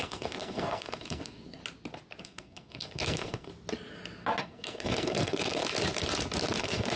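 Clear plastic parts bag crinkling and crackling as a toy vehicle is worked out of it. The crackling is busy at first, thins out in the middle, and is busy again from about two-thirds of the way in.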